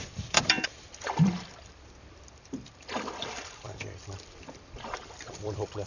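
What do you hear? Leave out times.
Knocks and handling noises against the wooden hull of a rowboat.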